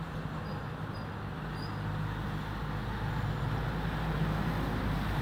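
Steady low engine rumble that grows somewhat louder about two seconds in.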